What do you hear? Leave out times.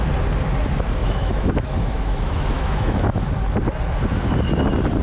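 Steady wind buffeting on a bike-mounted camera's microphone while riding in a group of road bikes, mixed with tyre and road rumble, with a few sharp clicks.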